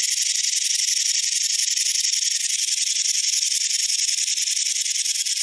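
Rattlesnake shaking its tail rattle: a steady, dry, high buzz that goes on without a break.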